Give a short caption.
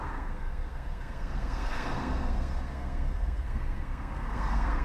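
Car driving in traffic, heard from inside the cabin as a steady low engine and road rumble.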